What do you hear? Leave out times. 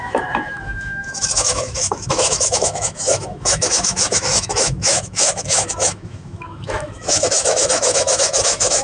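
A stiff hand brush scrubbing the wet rubber sole of a canvas sneaker in fast back-and-forth strokes.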